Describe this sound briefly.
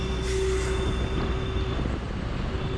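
Truck running, heard from inside the cab.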